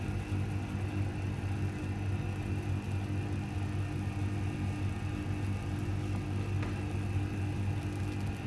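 Van de Graaff generator's electric motor and belt running with a steady, even hum.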